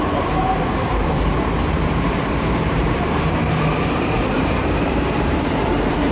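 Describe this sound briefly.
Delhi Metro train running past the platform: a steady rumble with a faint running whine.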